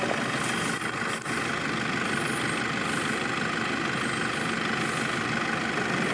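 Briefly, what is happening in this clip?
Off-road 4x4 engine running steadily.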